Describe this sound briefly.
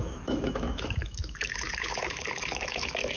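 Four sharp clacks of tableware and dishes set down on a metal tabletop.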